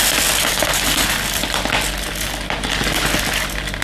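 Dry rice pouring from a crinkling plastic bag into a plastic measuring jug, a hiss of running grains with scattered crackles and clicks from the bag. The pouring hiss slowly tapers off as the stream dwindles.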